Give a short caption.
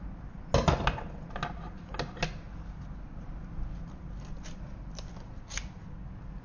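Kitchen shears snipping through an iguana's skin and flesh on a wooden cutting board: scattered sharp snips and clicks of the blades.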